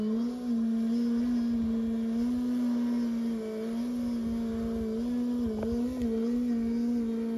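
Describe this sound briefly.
Electric RC aerobatic plane's brushless motor and 15x8 propeller buzzing in flight, a steady tone that wavers up and down with the throttle.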